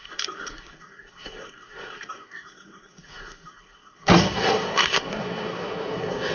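A single rifle shot about four seconds in, from a Blaser R8 chambered in .30-06: one sudden loud crack followed by a lingering echo. Two sharp clicks come close together about a second after it.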